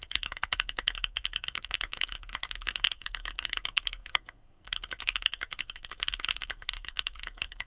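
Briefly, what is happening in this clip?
Continuous fast typing on a Mode65 aluminium 65% mechanical keyboard with lubed Gazzew Boba U4T tactile switches on a POM plate and GMK keycaps, a dense stream of key clacks broken by a few short pauses.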